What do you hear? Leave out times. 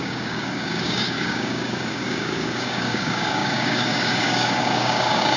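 Medical helicopter's rotor and engine running steadily on the ground.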